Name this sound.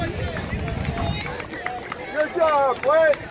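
crowd cheering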